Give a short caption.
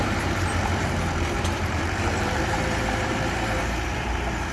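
Small bulldozer's diesel engine running steadily, a low rumble with a faint whine that rises and dips a little.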